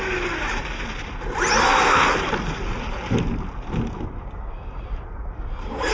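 Electric RC truck's motor whining, its pitch rising and falling as the truck speeds up and slows on the track, with loud bursts of rushing noise about one and a half seconds in and again near the end.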